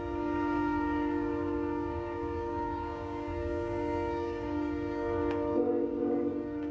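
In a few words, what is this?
train horn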